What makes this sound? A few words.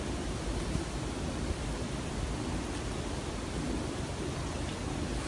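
noise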